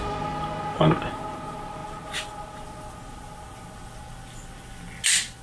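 Side cutters snipping through thick silicone-insulated battery lead wires: two sharp snips, one at the start and one near the end, with a softer knock about half a second in.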